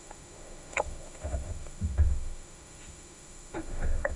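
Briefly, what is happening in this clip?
Underwater knocks, clicks and low rumbles of a speargun being handled, picked up through the camera mounted on the gun as the diver works the shaft and bands.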